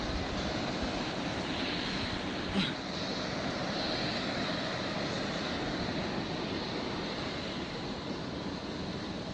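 Steam venting from a near-boiling (about 98 °C) sulfur hot-spring pool: a steady rushing noise, with a single tap about three seconds in. It cuts off suddenly near the end.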